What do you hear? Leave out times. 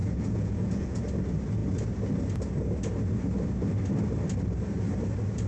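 Moving passenger train heard from inside an air-conditioned coach: a steady low rumble of wheels on the rails with scattered clicks and rattles.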